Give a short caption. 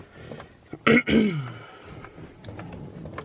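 Clicks and knocks of someone unlocking and climbing into a Chevrolet Silverado pickup's cab.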